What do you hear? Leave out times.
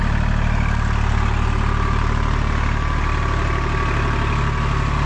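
Compact tractor engine running steadily at a constant speed.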